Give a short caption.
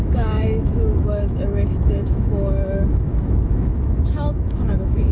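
Steady low rumble of road and engine noise heard inside a moving car's cabin, under a woman's talking.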